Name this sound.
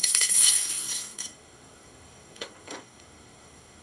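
beads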